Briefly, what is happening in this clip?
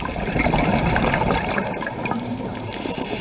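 Scuba diver breathing through a regulator, heard underwater: a hissing inhale.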